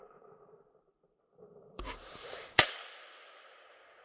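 A single shot from a Colt Model 1903 Pocket Hammer pistol in .38 ACP: one sharp, loud crack just under three seconds in, its echo trailing off slowly. A smaller click comes just before it, and the tail of an earlier shot dies away at the very start.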